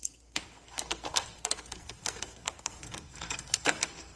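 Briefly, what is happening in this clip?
Plastic bag rustling and crinkling as it is carried and handled, with scattered clicks and knocks.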